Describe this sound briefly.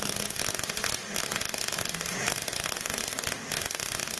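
MIG welder arc plug-welding (puddle-welding) a steel car bulkhead panel: a steady crackling sizzle, with a few short breaks between welds.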